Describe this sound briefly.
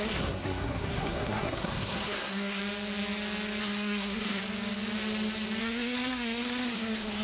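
Multirotor drone with DJI E300 motors and propellers running close to the microphone: a steady whining hum whose pitch wavers slightly as the motors adjust.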